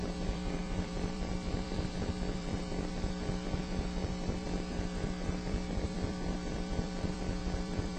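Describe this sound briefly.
Steady electrical mains hum with a faint hiss on a courtroom audio feed.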